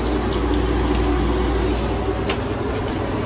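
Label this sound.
hum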